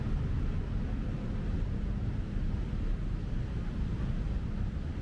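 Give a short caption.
Heavy rain pouring down, with the steady low rumble of road traffic underneath.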